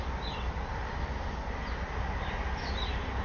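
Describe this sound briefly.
Birds chirping faintly: many short, irregular chirps, over a low steady hum.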